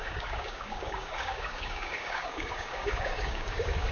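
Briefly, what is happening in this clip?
Small mountain stream running and trickling over rocks, a steady rush of water with a low rumble underneath.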